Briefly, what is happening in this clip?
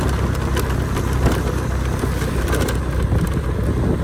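Steady low rumble of a running motor vehicle.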